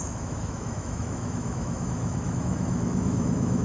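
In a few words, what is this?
northern cardinal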